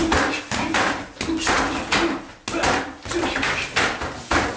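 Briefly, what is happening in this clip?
Boxing gloves striking punching bags, a rapid run of thuds and slaps.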